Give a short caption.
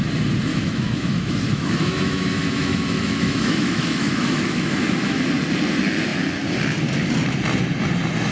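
Several motocross motorcycle engines revving hard together as the bikes race past, a loud continuous overlapping engine noise.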